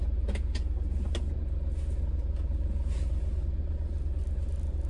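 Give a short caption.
Car engine running, heard from inside the cabin as a loud, steady, deep rumble with a fine pulse, and a few faint clicks on top.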